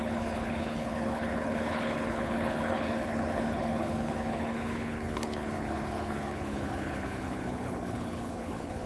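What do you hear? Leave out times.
Powered paraglider trike's engine and pusher propeller droning steadily overhead.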